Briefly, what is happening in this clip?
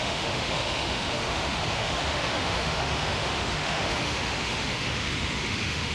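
Steady rush of a small stream's running water, an even hiss with no distinct splashes or events.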